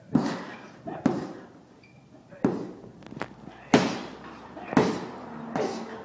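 Punches landing on a 550 lb heavy bag: about six heavy thuds, roughly one a second, unevenly spaced.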